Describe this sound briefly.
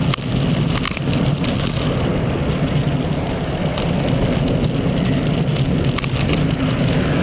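Steady rush of wind and road noise on a camera riding along on a moving road bicycle, with car traffic going by in the lanes alongside.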